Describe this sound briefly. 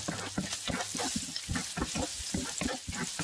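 Onions and garlic sizzling in oil in a nonstick frying pan, stirred with a wooden spatula that scrapes and taps the pan in many quick, irregular strokes.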